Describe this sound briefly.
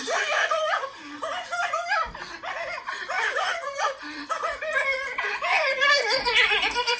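A man laughing, on and off.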